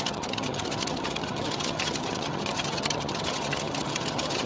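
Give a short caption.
Rain striking the windscreen and roof of a moving BMW 320d, heard from inside the cabin as a dense, steady ticking of drops over the hiss of tyres on a wet road and a faint steady hum from the car.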